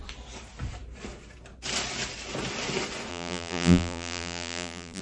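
Rustling handling noise from a woven basket and fabric being moved about, with one soft low thump about three and a half seconds in.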